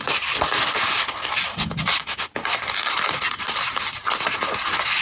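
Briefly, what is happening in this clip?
A large paper sticker being peeled slowly off its backing sheet: a quiet, crackling tear of adhesive letting go, with the sheets rustling as they are handled and many small sharp clicks.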